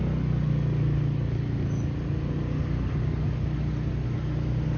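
Motorcycle engine running steadily while riding, a constant low drone, with a steady hiss of road and wind noise.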